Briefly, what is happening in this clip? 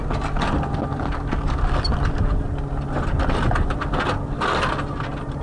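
Small sailboat under way: a steady low hum with wind and water rumble, broken by a few knocks and rattles from the rigging as the crew hauls on the lines to set the sails.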